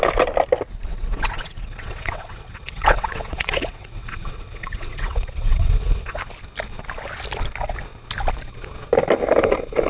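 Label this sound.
river water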